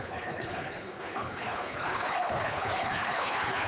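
Basketball dribbled on a hardwood gym floor during live play, under a low murmur of crowd voices in a large gym.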